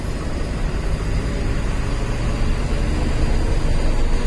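Diesel engine of a BharatBenz truck running under load as the truck pulls away slowly, heard from inside the cab as a steady low engine noise that grows a little louder near the end.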